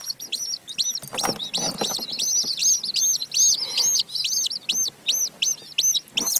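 Baby chicks peeping, several short high chirps a second without a break. A few soft rustling noises about one and a half seconds in, and a brief sharp knock near the end.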